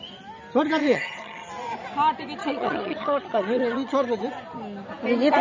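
A group of voices talking and calling over one another, some of them drawn out and wavering.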